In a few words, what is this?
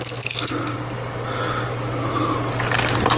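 cable handling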